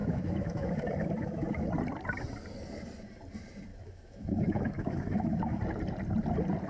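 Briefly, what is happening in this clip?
Scuba diver breathing through a regulator underwater.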